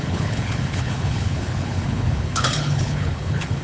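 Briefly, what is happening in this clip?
Busy street-market ambience: a steady low rumble of traffic and crowd, with a few sharp metallic clinks from the stall.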